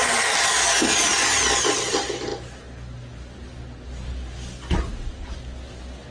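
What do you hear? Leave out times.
Angle grinder with an abrasive disc grinding the bevel of a hardened steel knife blank made from a bearing race.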